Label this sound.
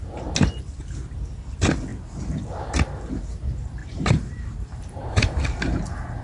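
pick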